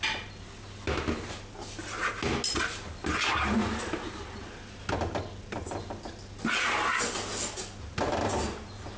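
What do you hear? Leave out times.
A long wooden spoon stirring and scraping a thick mix of ground sesame and hazelnuts into sugar syrup in a large aluminium pot. The spoon knocks irregularly against the pot's sides.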